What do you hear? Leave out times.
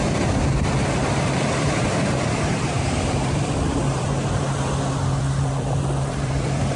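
Surf breaking and washing up the sand and against the hull of a grounded motor yacht, with wind on the microphone.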